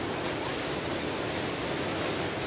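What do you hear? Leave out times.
Small waterfall pouring over boulders into a shallow rock pool: a steady, unbroken rush of falling water.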